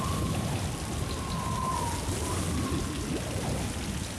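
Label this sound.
thunderstorm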